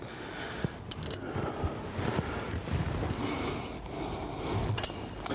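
Gloved hands fitting and tightening the drain plug into the base of a steel hydraulic filter bowl: a few light metal clicks and rubbing over a steady rushing noise.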